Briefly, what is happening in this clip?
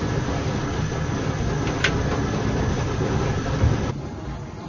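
Coleman Dual Fuel camp stove burner running steadily with a low rumble under a stainless steel percolator that is perking coffee.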